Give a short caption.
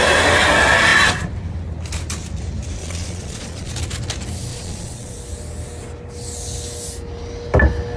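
Smoothing plane, freshly tuned, taking shavings off a board edge in long hand strokes that sound like wood being rubbed and rasped.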